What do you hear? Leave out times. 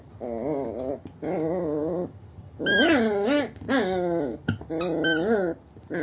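Yorkshire terrier growling in play.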